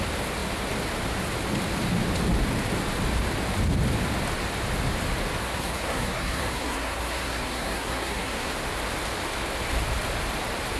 Beitou - Upcoming thunderstorm
Upcoming thunderstorm, Zoom H4n+ Soundman OKM II +Rode NT4, Binaural recordings
Taipei City, Taiwan